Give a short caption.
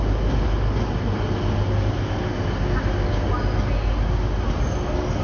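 Class 185 diesel multiple unit passing close by, its underfloor Cummins diesel engines running with a steady deep hum over the rumble of wheels on the rails as the train moves along the platform and away.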